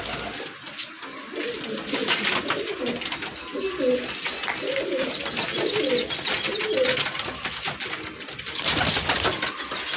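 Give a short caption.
Domestic high-flying pigeons cooing on and off in low, wavering calls. A few louder noisy moments break in.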